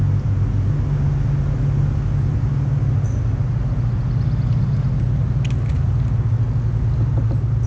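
A steady low rumble, with two faint clicks about six seconds in.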